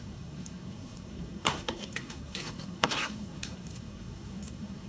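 Metal spoon scraping and clinking against a metal baking pan while spreading glaze over a cake, with two louder scrapes a little under two seconds in and at about three seconds, and faint small ticks between, over a steady low hum.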